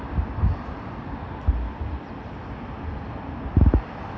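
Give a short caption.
Steady faint background hiss with a few low bumps on the microphone.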